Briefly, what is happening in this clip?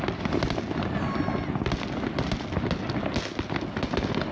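Aerial fireworks display.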